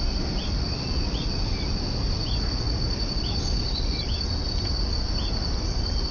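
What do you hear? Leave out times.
A steady, unbroken high-pitched drone of insects, with scattered short, faint bird chirps over it and a low background rumble.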